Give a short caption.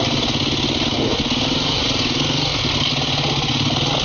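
Dirt bike engine running on the move over a rough trail, its pitch rising and falling with the throttle, with scattered short knocks.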